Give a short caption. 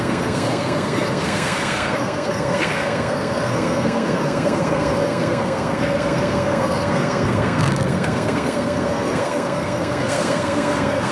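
Sawmill log-deck machinery running steadily: circular bucking saws and a lugged chain conveyor give a loud, even din with a constant tone, broken by a few short knocks and clanks of logs and steel.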